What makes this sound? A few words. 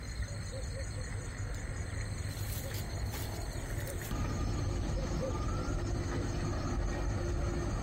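knife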